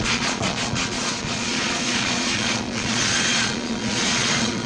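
Dry cloth towel scrubbing coarse kosher salt around the bottom of a cast iron skillet: a steady gritty scraping that swells and eases with the back-and-forth strokes. The salt is scouring residue off the seasoned pan.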